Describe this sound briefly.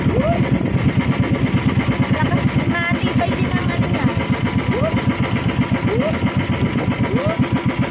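Outrigger boat's engine running steadily with a fast, even throb, with brief snatches of voices a few times.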